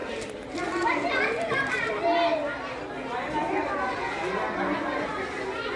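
Many children and adults talking at once in a hall, overlapping unintelligible chatter.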